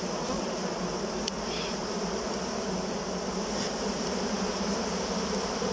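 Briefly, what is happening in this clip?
A honeybee colony buzzing steadily in an open hive: the massed hum of many bees on the frames.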